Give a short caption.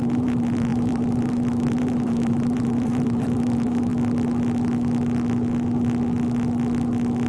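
Steady low hum with a faint hiss underneath, unchanging throughout: room tone with no speech.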